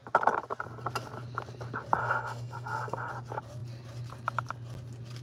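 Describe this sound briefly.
Wooden spoon stirring ground beef gravy in a cast iron skillet, scraping the pan bottom with irregular knocks against the iron as water lifts the browned bits, over a steady low hum.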